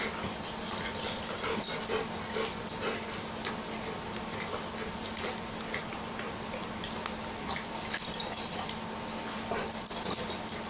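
Two dogs licking each other's faces and mouths: wet smacking licks in short crackly clusters, scattered through with small clicks.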